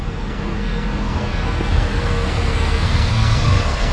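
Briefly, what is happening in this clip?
A minivan driving past on an asphalt road.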